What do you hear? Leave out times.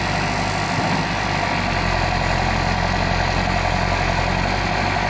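Escorts backhoe loader's diesel engine running steadily.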